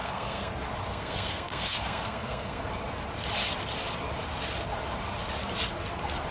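Giant panda eating bamboo: leafy bamboo branches rustle and stalks crunch in several short bursts, over a steady low background rumble.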